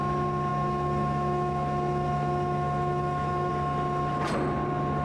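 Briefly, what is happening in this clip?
Calbrandt low-dog railcar mover running in progressor mode, pushing a string of tank cars continuously at a slow crawl.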